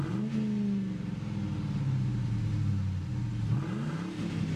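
1998 Ford Mustang GT's 4.6-litre V8, warm at operating temperature, heard from its exhaust tailpipe. It settles back from a rev at the start, idles steadily, and is revved briefly once more about four seconds in.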